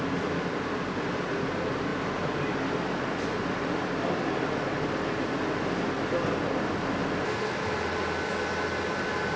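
Steady fan and air-conditioning noise: an even hiss over a low hum. A faint high steady tone comes in about three-quarters of the way through.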